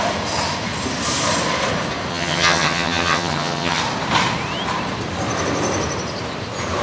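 Steady rumble and rush of a vehicle, with several short hissing bursts in the middle, and a small bird chirping a few times.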